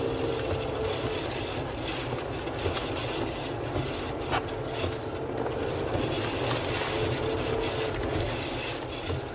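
Steady rushing noise inside a moving car on a wet highway: tyres on the wet road and wind and rain against the car, with a faint hum that comes and goes and a few light clicks.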